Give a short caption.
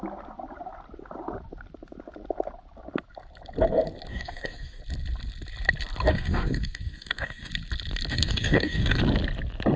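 Underwater sound heard through a GoPro action camera held by a snorkeler: muffled low rumbling and gurgling of water, with scattered clicks.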